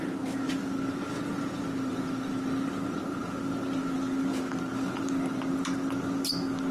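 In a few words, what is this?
machine hum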